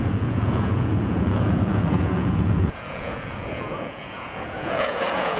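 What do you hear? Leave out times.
F/A-18 Hornet fighter jets making passes.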